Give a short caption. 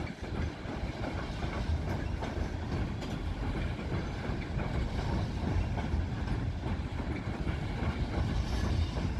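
Tank cars of a Union Pacific oil train rolling slowly across a steel girder bridge as the train backs down. The wheels make a steady, unbroken rolling rumble.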